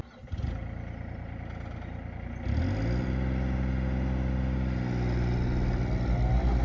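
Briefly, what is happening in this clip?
Roller compactor's engine running.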